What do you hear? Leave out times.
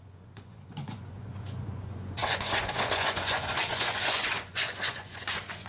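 A sheet of paper rustling and crackling as it is handled. After a short lull, scissors cut through the paper with a run of crisp snips mixed with paper rustle.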